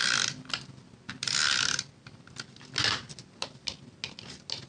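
Stampin' Up! Snail tape runner drawn twice across the back of a cardstock piece, each pass a short ratcheting rasp of about half a second. About three seconds in comes one sharp tap, followed by light ticks of paper being handled.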